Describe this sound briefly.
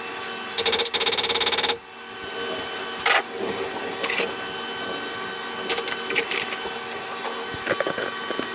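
A steel pick scraping and clicking against rusty cast iron as it digs out a slot in an old vise jaw.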